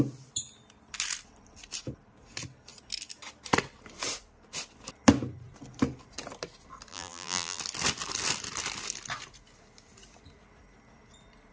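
Toy packaging being opened by hand: the cardboard box and plastic packaging give a run of sharp clicks and taps. Then, from about six and a half seconds in, plastic wrapping crinkles and tears for about two and a half seconds.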